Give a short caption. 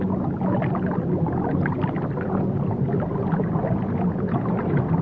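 Aquarium water bubbling and gurgling with many small irregular pops over a steady low hum, as from the tank's filter or air pump.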